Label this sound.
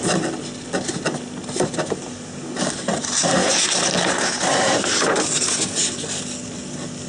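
paper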